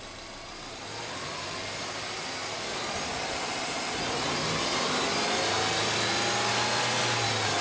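Subaru Legacy B4 2.0GT's turbocharged EJ20 flat-four free-revved: the revs climb steadily and get louder over several seconds, hold high, and begin to drop near the end.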